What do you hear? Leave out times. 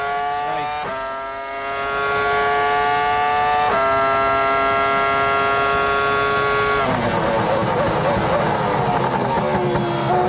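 Ferrari V10 Formula 1 engine heard from the onboard camera, screaming up through the gears with quick upshifts, each marked by a sharp drop in pitch.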